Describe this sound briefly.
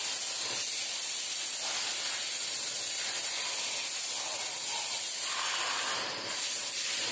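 Electrical tape being pulled off the roll and wound around a wire joint.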